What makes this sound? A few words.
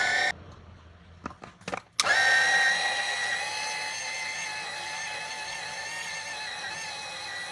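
food chopper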